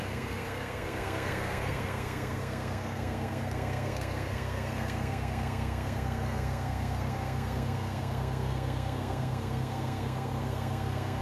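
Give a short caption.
Kubota 479cc two-cylinder diesel engine of an MQ Whisperweld SDW-225SS welding generator running steadily at a constant speed.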